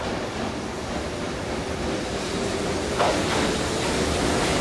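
JR Freight EH500 electric locomotive approaching at the head of a container freight train: a steady rolling rumble that grows louder as it nears, with a sharp clank a little over three seconds in.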